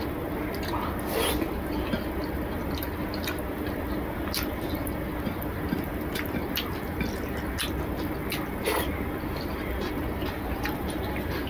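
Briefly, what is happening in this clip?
Eating rice with fish curry by hand: wet squishing as fingers mix and knead the rice into the curry on a plate, along with chewing. A few short sharp clicks stand out.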